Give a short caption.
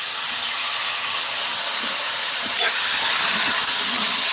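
Mutton pieces, with chopped tomatoes, frying and sizzling in a metal kadai, stirred with a wooden spatula that scrapes and knocks against the pan.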